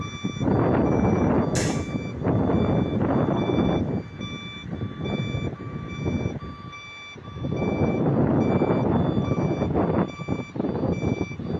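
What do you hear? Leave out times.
A mobile crane's warning beeper pulses steadily over the low running of the crane's engine while it hoists a concrete bridge girder.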